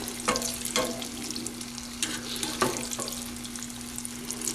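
Bisquick-battered banana chunks deep-frying in hot oil held at about 350°F: a steady sizzle with a few scattered crackles, as a slotted metal skimmer stirs them in the pot.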